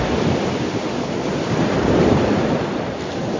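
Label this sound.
rushing noise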